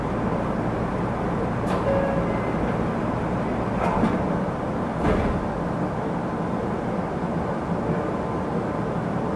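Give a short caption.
Tokyu 9000 series commuter train running between stations, heard from on board: a steady rumble of wheels on rail with scattered sharp clicks.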